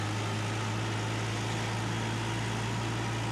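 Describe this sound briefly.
Tractor's diesel engine running steadily as the tractor drives up a hill road, labouring under a heavy load.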